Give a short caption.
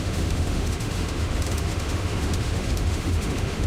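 Road noise inside the cabin of a Jaguar I-Pace electric car driving on a wet road in rain: a steady low rumble with tyre hiss.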